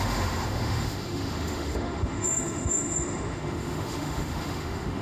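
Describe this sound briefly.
Fire truck's diesel engine running in street traffic.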